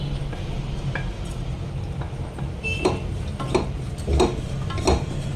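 Wooden spatula stirring and scraping ground nuts being roasted in ghee in a non-stick kadhai, in short strokes about every two-thirds of a second through the second half. A brief clink at the start as the bowl is tipped out against the pan.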